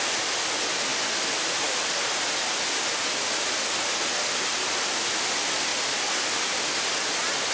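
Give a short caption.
Water thundering down a concrete dam spillway with its floodgates open: a loud, steady, unbroken rush, more hiss than rumble.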